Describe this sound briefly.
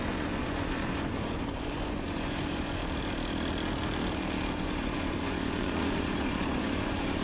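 Enduro dirt bike engine running while riding, its pitch rising and falling with the throttle over a steady rush of noise.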